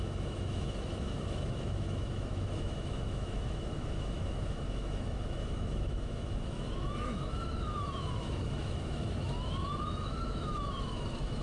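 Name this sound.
car interior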